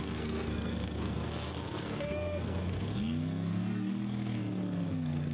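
Engine of a lifted four-wheel-drive mud truck running under load through a mud pit, revving up and back down once about halfway through.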